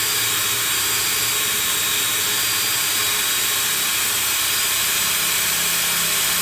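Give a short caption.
Food processor motor running steadily at speed with a high whine, mixing melted butter into blitzed digestive biscuit crumbs.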